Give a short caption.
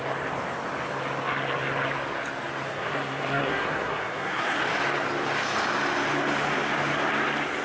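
Hawker Hurricane's Rolls-Royce Merlin V12 engine and propeller droning steadily as the fighter flies a display pass overhead.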